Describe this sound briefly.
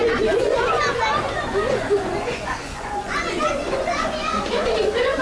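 Children's voices: several children chattering and calling out at once, overlapping with one another.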